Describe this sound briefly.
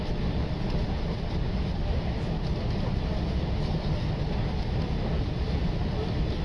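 Inside a Tokaido Line commuter train car, the steady loud rumble of the train running on the rails.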